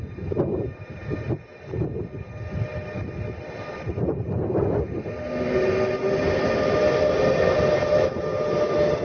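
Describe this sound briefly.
DB Class 182 Taurus electric locomotive and its double-deck coaches running past: a rumble of wheels with sharp clicks on the rails.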